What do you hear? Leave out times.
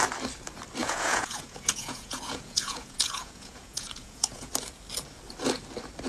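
Ice dusted with matcha powder being bitten and crunched, mouthful after mouthful, close up: clusters of sharp crackling crunches with short quieter pauses between bites.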